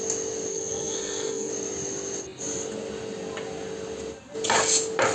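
A steady faint hum and hiss from a lit gas burner under a dry pan of matta rice. About four and a half seconds in, dry rice grains start being stirred in the pan with a wooden spatula: a few quick scraping strokes.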